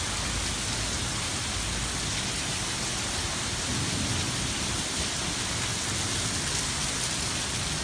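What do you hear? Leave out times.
Heavy rain pouring steadily.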